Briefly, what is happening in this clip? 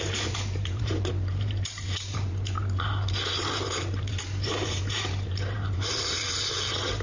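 Wooden chopsticks clicking and scraping against a bowl while picking apart a braised fish, with several short bursts of wet eating and slurping sounds. A steady low hum runs underneath.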